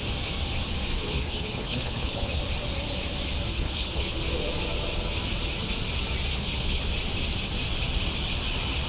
Ln., Sec., Yimin Rd., Xinpu Township - Near the tunnel
Near the tunnel, birds call, Cicadas sound, High speed railway, The train passes through, Zoom H6 XY
Hsinchu County, Taiwan, August 2017